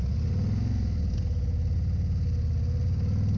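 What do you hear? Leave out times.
Harley-Davidson CVO ST motorcycle's V-twin engine under way.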